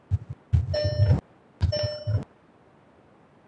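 Two short ringing tones about a second apart, each held for about half a second over low muffled thumps.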